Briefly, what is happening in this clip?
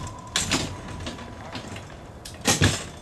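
Metal clanks and rattles of a wheeled ambulance stretcher being loaded into the back of an ambulance.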